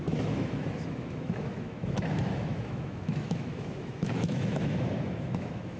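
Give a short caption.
Aikido practice on mats: many pairs pinning and throwing, with scattered thuds and slaps of bodies and hands on the mats over a continuous murmur of voices in a large gym hall.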